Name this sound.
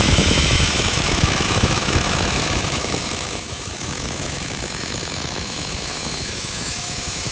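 power tools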